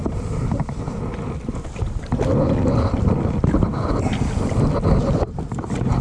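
Wind buffeting the microphone on a kayak out on open water, a steady rumbling noise with scattered light clicks and knocks.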